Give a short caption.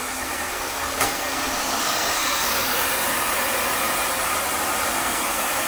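Handheld hair dryer blowing during a blow-dry, a steady loud rush of air and motor.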